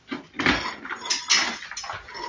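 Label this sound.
hammer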